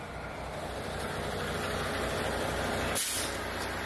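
Tractor-trailer's diesel engine idling steadily, growing louder over the first couple of seconds. A brief sharp burst about three seconds in.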